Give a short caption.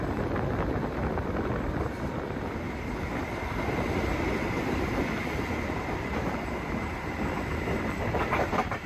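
Passenger train running along the track: a steady rumble of the moving coach with wheels clacking over the rails.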